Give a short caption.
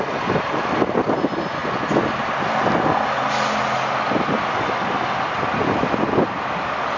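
Grapple truck's Caterpillar C7 diesel engine running steadily, driving the hydraulics as the Builtrite grapple boom is raised.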